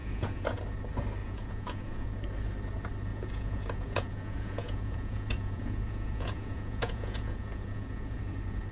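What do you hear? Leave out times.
Scattered sharp clicks and taps of small metal hardware as the old binding posts are worked out of a Fluke 343A DC voltage calibrator's panel by hand.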